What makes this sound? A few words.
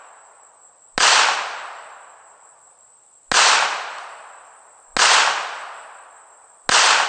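pistol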